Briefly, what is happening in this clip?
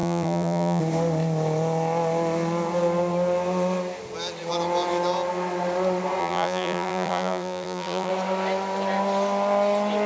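Rally car engine running hard at high revs, a continuous engine note that slowly rises and falls as the car works through the stage.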